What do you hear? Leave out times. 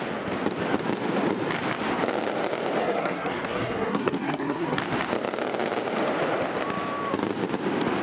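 Dense fireworks barrage: aerial shells and crackling stars bursting overhead in rapid, overlapping bangs and crackles, with no break.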